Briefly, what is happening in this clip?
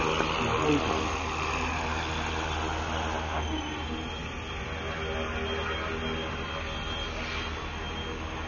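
FW450 V3 electric RC helicopter's motor and main rotor running with a steady whirring hum as it lifts off the ground, gradually fading as it climbs away.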